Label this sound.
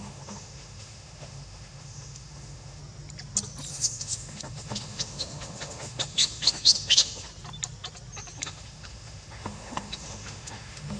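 monkey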